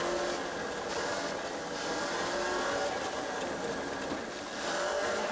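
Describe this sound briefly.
City bus engine running as the bus drives in traffic, heard from inside the cabin, its pitch slowly rising and falling with the revs over a steady hiss of road noise.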